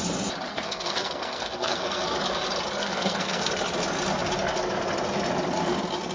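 Wheel Horse electric lawn tractor's drive motor running steadily with a humming whine as the tractor drives along under its own power.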